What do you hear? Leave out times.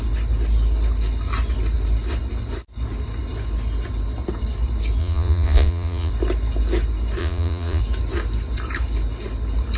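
Close-up eating sounds: a person chewing crisp fried dried fish (tuyo) with rice, scattered short crunches and clicks over a steady low hum.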